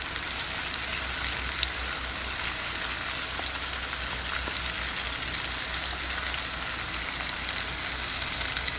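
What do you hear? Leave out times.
Crushed panch phoron frying in hot mustard oil in a pan, a steady crackling sizzle, stirred with a wooden spatula.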